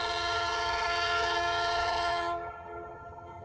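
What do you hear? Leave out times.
A freight train of tank wagons passing close behind an EMD diesel-electric locomotive.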